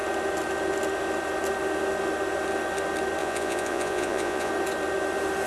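A steady hum, with light scraping and a scatter of small ticks as a hobby-knife blade scores a mark on an aluminium heat sink held against calipers. The ticks bunch up about halfway through.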